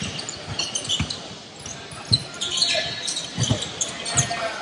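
Basketball being dribbled on a hardwood gym floor, thumping irregularly, with short sneaker squeaks about two and a half to three seconds in. The sound rings in the large hall.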